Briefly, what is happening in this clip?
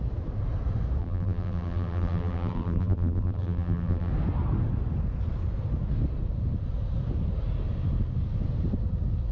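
Wind buffeting a helmet-mounted camera microphone on a moving bicycle: a loud, steady low rumble.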